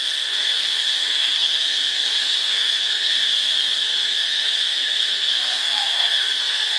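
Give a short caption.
A steady high-pitched drone at two constant pitches, unchanging throughout, of the insect-chorus kind.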